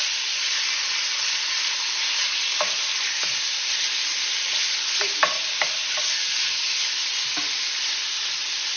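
Chicken, onions and bell peppers sizzling in a cast-iron skillet, a steady hiss, while a wooden spatula stirs them and knocks against the pan several times, sharpest just past halfway.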